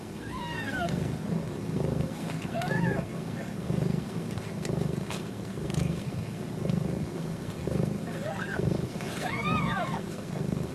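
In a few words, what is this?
cat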